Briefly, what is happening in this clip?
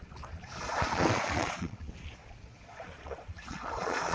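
Sea waves washing onto a shore, about six in a row.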